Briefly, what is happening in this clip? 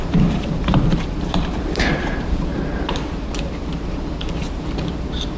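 Folding Allen key clicking and scraping against the steel case of an ARB Air Locker differential as a countersunk retaining pin is unscrewed.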